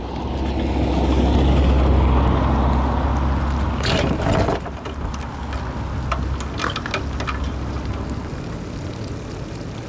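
A car passing on a wet road, its rumble and tyre hiss swelling to a peak about two seconds in and then fading. A loud clatter comes about four seconds in, then scattered clicks over a steady hiss of tyres on wet asphalt.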